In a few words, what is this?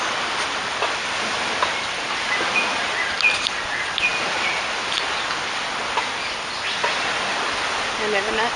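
outdoor ambience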